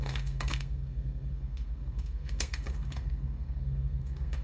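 Plastic blind-bag wrapper crinkling in the hands, with light clicks and taps, one sharper click about halfway through, over a steady low hum.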